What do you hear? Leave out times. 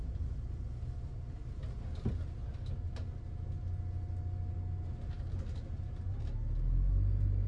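MAZ-203 city bus on the move, heard from on board: a low engine rumble that swells and eases several times, with frequent rattles and clicks.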